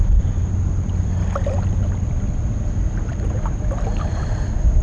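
Creek water sloshing and churning around the legs of someone wading, heard as a steady low rumble.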